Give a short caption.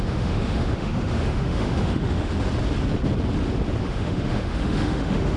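Steady wind and road noise from a moving car, with wind buffeting the microphone; the noise is deep and unbroken throughout.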